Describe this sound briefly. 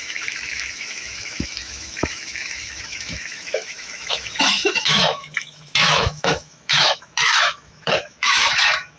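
Metal spatula scraping and stirring thick sambal in a wok.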